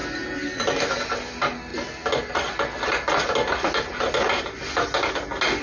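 Light metallic clicks and ticks, irregular, as a hand tool is turned inside the top of a motorcycle fork tube to screw the fork cartridge home. There are two sharper clicks near the end.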